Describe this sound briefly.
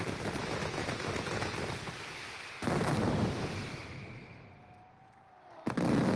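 Mascletà firecrackers (masclets) going off in a dense, unbroken roll of bangs, the ground-shaking terremoto finale of the display.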